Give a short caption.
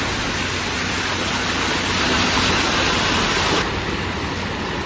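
Heavy rain and running floodwater: a steady rushing hiss with no rhythm or tone in it.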